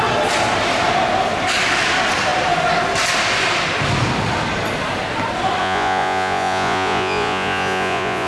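Ice hockey play: skate blades scraping the ice in short bursts, with a dull thump about four seconds in, over voices calling out across the rink.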